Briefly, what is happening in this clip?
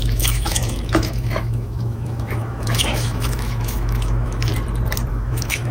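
Close-miked chewing and biting of beef ribs and rice, with many scattered soft clicks over a steady low hum.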